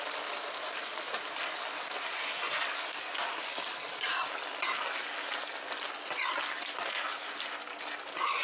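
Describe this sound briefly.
Metal spoon stirring a thick squash and chicken curry in a frying pan, scraping against the pan in about a dozen irregular strokes, over the steady sizzle of the simmering curry.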